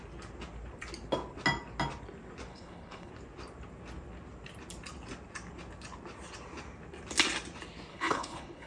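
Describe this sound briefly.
Close-miked eating sounds: chewing and biting into cabbage-leaf wraps, with utensils clicking against dishes.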